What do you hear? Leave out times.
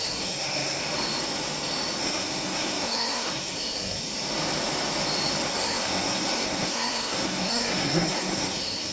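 Aerosol bug spray lit with a lighter as a makeshift flamethrower: the burning spray jets out with a steady hissing rush.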